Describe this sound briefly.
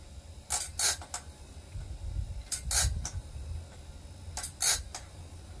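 Wood-Mizer BMS250 bandsaw blade sharpener running.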